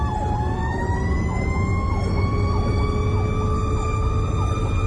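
Fire engine's sirens heard from inside its cab: a long held siren tone that dips and then slowly climbs, with a fast yelp cycling about three times a second over it, and the truck's engine running underneath.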